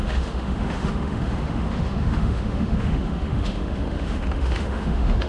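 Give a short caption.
Riding noise from a road bike heard through a bike-mounted action camera: a steady low rumble of wind and tyres on the road, with scattered clicks and rattles.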